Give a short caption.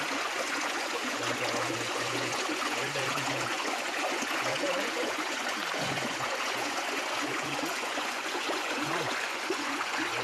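Shallow rocky river running over stones: a steady rush and trickle of water.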